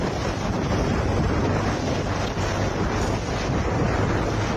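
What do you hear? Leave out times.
Wind buffeting a phone's microphone: a steady, loud rushing noise with no let-up.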